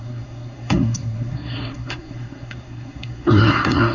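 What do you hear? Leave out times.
Light metallic clicks and taps as a small brass ring is pushed onto a turned part held in a lathe chuck to test its press fit.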